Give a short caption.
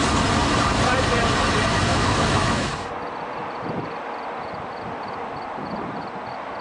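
Santa Fe 3751 steam locomotive blowing off steam beside its driving wheels: a loud, steady rushing hiss.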